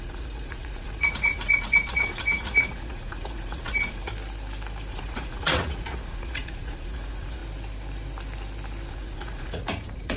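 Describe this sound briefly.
Pork braise simmering in a saucepan on a gas burner: a low, steady bubbling.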